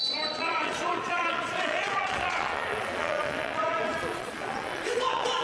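Overlapping voices of coaches and spectators calling out, echoing in a large gymnasium during wrestling matches. A brief high steady tone sounds about a third of half a second in, and a dull thump about halfway through.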